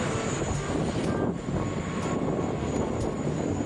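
Four-engined Airbus A380 jet airliner taking off: a steady, loud engine roar with a thin high whine running through it.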